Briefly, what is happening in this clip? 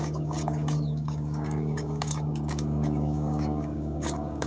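A small kitchen knife cutting and scraping against a plate.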